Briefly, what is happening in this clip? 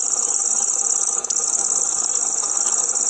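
Common grasshopper warbler reeling.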